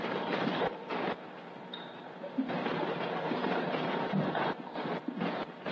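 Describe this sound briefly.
Soft footsteps, shuffling and rustling of people moving slowly through a quiet room, with scattered small clicks and knocks.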